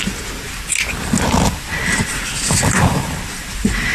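Small scissors snipping through a strand of acrylic yarn with one faint sharp click about a second in, followed by soft handling of the yarn and crocheted piece.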